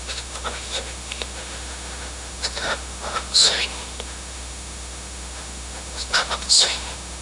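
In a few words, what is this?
whisper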